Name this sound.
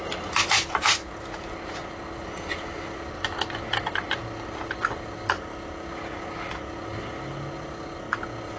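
radio case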